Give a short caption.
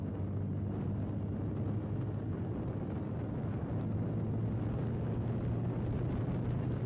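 Motorcycle engine running at cruising speed.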